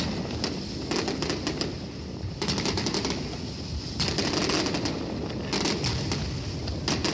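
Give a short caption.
Fireworks display: a dense, continuous barrage of shell bursts and rapid crackling bangs, layered over one another, with a low rumble underneath.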